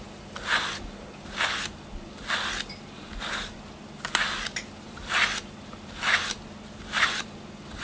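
A grooming brush being drawn through a cat's fur in regular strokes, about one a second, each a short brushing rasp.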